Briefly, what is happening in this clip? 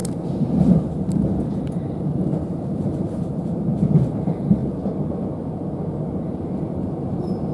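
Running noise heard from inside a c2c Class 357 Electrostar electric multiple unit: a steady low rumble of wheels on rail.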